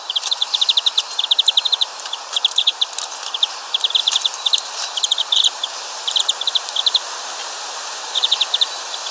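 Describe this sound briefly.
Small songbirds twittering: short, quick, high-pitched trills repeated in bursts with brief gaps, some louder than others.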